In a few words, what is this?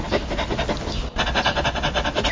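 dog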